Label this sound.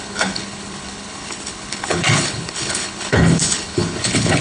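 knocks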